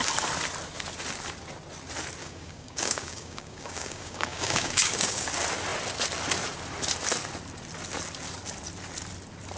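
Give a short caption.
Footsteps crunching through dry leaf litter and twigs on a woodland floor, an uneven run of steps, with the rustle of brushing past undergrowth.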